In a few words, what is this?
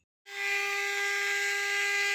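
rotary tool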